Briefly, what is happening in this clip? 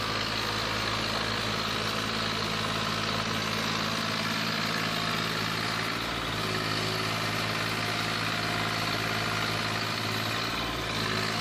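Zetor 5245 tractor's four-cylinder diesel engine running under load as it pulls a heavily loaded trailer up a steep muddy track. The engine note holds steady.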